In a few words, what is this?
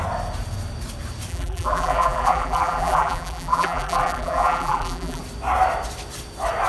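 brushing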